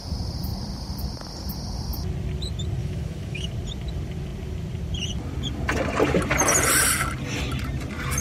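A steady high insect drone that stops about two seconds in, then scattered short bird chirps. From about five and a half seconds in come irregular rustles and clatters as the angler handles and reels a spinning rod in a canoe, over a low rumble.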